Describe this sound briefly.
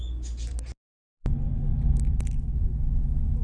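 Birds chirping and squawking, with many short high calls.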